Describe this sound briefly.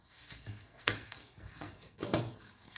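Snap-off utility knife drawn through foam board along a wooden ruler, giving scratchy cutting strokes with a few sharp clicks and thuds as the foam parts.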